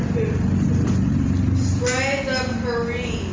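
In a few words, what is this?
car engine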